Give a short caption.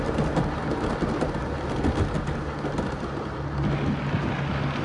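7mm-scale model trains running past close by: a steady rumble and rattle of wheels on the track.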